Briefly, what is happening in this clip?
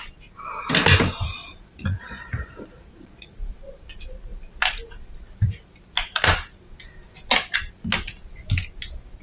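Scattered small clicks, taps and short scrapes of hands and a prying tool working an iPhone SE 2020 open on a silicone repair mat.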